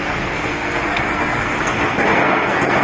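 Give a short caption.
Car assembly-line factory noise: a steady machine hum under a constant din.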